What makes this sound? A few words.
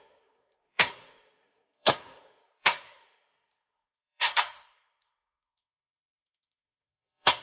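pistol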